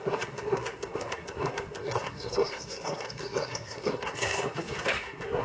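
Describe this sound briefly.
5-1/2 hp Manitoba stationary engine running hit-and-miss.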